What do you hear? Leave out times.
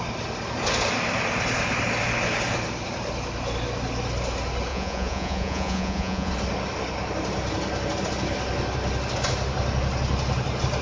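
APSRTC bus engine running steadily with road noise, heard from inside the bus cabin.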